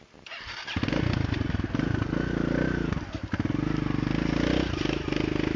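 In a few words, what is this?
dirt bike engine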